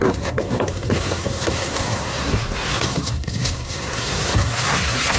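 Rustling of an opened parcel box and its packing being handled, with many small irregular clicks and taps and one soft thud about four and a half seconds in.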